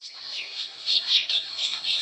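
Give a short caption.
Birds calling.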